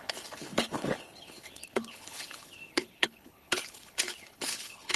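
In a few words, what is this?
digging tool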